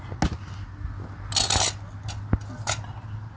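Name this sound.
knocks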